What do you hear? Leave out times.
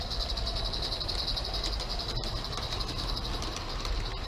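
A small live-steam garden-scale model steam locomotive running along the track with its train of cars, over a steady high-pitched hiss.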